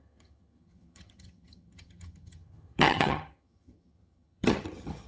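Gloved hands handling a metal honing guide: small metal clicks and taps, then two louder, noisy handling sounds lasting about half a second each, a little after two and a half seconds in and near the end.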